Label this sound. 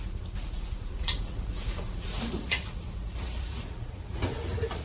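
wok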